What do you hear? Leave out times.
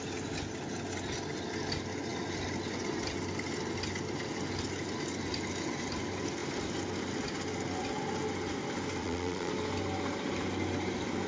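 Tracked rice combine harvester running steadily, its engine hum pulsing evenly under a constant mechanical clatter from the working machine.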